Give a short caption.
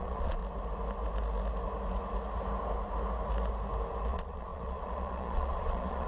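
Steady wind buffeting on the microphone of a camera riding on a racing bicycle at speed, with road and tyre noise underneath.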